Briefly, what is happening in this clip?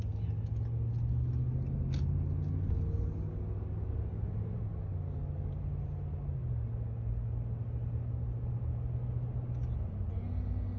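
Car engine and road noise heard from inside the cabin as the car pulls away and drives.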